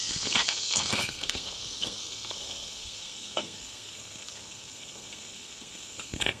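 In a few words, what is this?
insects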